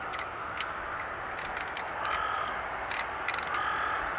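Boeing 777-200ER's Rolls-Royce Trent jet engines running at taxi power: a steady whine and hiss. Two short bird calls cut through it, about two and a half and four seconds in, with scattered short clicks.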